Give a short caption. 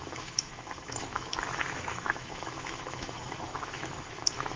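Kachoris deep-frying in hot oil in a kadhai on a medium flame, a steady low bubbling and sizzling.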